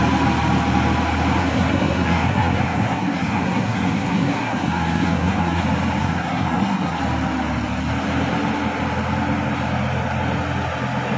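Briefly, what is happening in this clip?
Sonalika DI-50 RX tractor's diesel engine running steadily under load as it drives a rear rotary tiller through a flooded paddy.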